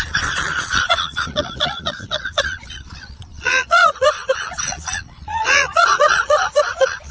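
Laughter: runs of short, high, bouncing giggles, loudest about three and a half seconds in and again near the end, over a steady low outdoor rumble.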